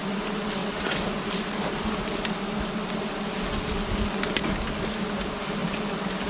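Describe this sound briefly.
A swarm of giant honeybees buzzing in a steady, dense hum, with scattered sharp ticks throughout.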